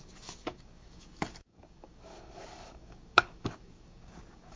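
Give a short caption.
Hands unwrapping tissue paper and handling stationery in a cardboard box.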